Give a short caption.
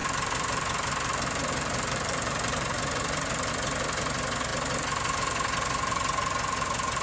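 Tractor engine running steadily.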